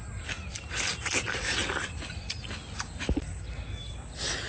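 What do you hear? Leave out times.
A person eating: chewing and crunching food, with scattered sharp clicks, three of them loud, and short scrapes.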